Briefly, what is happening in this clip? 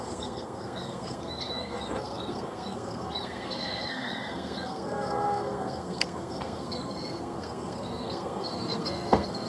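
Distant Union Pacific passenger train's locomotive air horn sounding.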